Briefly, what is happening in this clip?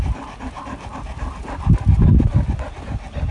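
Hampshire Down rams moving about and breathing, with breathy huffing and low irregular thuds.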